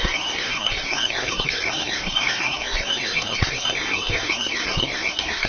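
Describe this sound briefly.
Police car siren in fast yelp mode, a rapid, even run of rising-and-falling wails, heard from inside a pursuing cruiser.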